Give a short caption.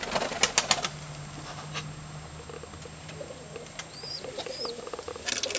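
Tumbler pigeons in a loft nest box: runs of rapid high-pitched peeps, with wing flapping and rustling in the nest.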